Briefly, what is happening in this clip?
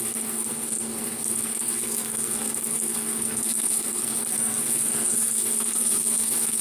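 Breaded catfish nuggets frying in hot oil in a skillet: a steady sizzle with fine crackles. It grows gradually louder as more pieces go into the oil.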